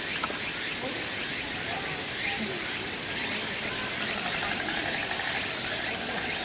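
Steady outdoor background hiss, with faint distant voices now and then.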